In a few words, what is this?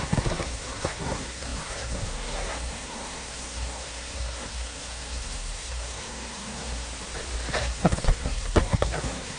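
camera handling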